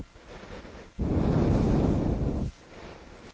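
A woman's audible breathing into a close microphone: a short breath at the start, then a longer, steady breath about a second in, with quiet between.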